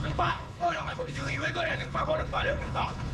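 People talking in short back-and-forth phrases over a steady low hum.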